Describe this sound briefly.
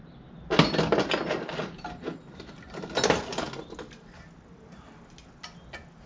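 Cordless reciprocating saw cutting into a tractor pedal bush with a blade that is not the sharpest.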